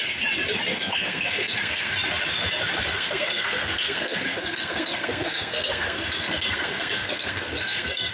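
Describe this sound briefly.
A freight train's open gondola wagons rolling past at steady speed: a continuous rumble and hiss of wheels on the rails.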